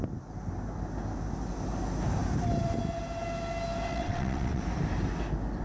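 2M62 diesel locomotive running and moving slowly, with a steady low engine noise. About two seconds in, a train horn sounds one steady note for about a second and a half.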